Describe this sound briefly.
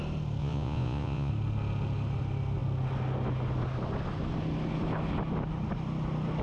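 Small motorcycle engine running at cruising speed, heard from the rider's seat.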